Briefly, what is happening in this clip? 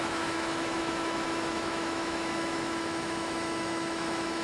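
Electric motor and propeller of a small FPV flying wing, heard from its onboard camera: a steady whine over heavy wind rush.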